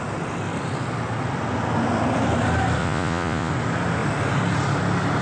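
Road traffic passing close by, a steady rush of engines and tyres that grows louder as vehicles go by near the end.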